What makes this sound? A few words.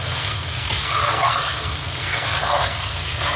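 frying food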